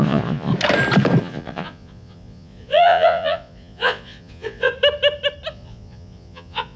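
A woman tumbles off a bed onto the floor with a rustle and a thump, then laughs in a string of short, quick giggles.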